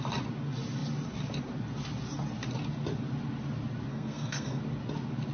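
Handfuls of french fries being picked out of a stainless steel bowl and dropped into a plastic bowl: light rustling and small scattered clicks of fries and fingers against the metal, with one sharper click late on. A steady low hum runs underneath.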